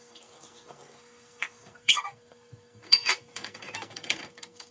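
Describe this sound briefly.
Metal pots, lids and utensils clanking and clattering at the kitchen counter and sink in a string of separate knocks.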